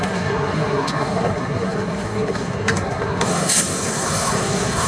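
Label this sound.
steam iron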